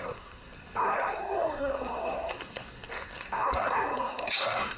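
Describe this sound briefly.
Newborn puppies crying and whimpering.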